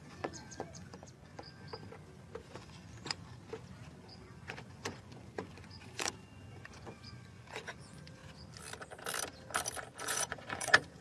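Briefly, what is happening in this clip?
Hand tools working on the rusted steel of an old car door: scattered clicks, clinks and scrapes.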